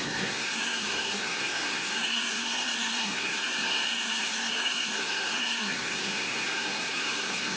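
Redmond countertop blender running at full speed, puréeing raw liver and onion chunks into a batter. A loud, steady motor noise with a high whine that wavers slightly in pitch.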